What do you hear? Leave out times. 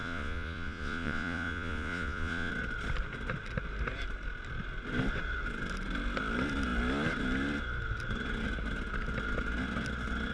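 KTM 300 two-stroke dirt bike engine, close up, revving up and down again and again as the bike is ridden along a rough bush trail. Short knocks and rattles from the bike over the ground run through it.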